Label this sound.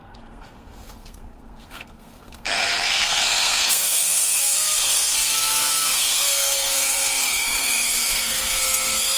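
angle grinder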